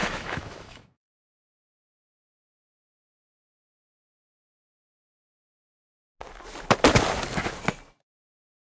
축구 태클하는 소리를 만들어봤습니다.
You can use the sound freely ( I made it )
누구나 쓸수 있는 무료음원입니다.
사운드가 도움이 되셨다면,
저희 유투브 채널 한번 방문 와주시면 감사하겠습니다 ^^
무료효과음, 무료BGM 꾸준히 업로드 하고 있으니 제 채널 한번 보고 가세요!!
감사합니다.
competition, football, game, goal, match, shouting, soccer, tackle, world-cup